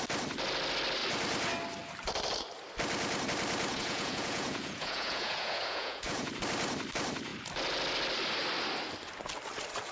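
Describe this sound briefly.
Automatic rifle fire in a firefight.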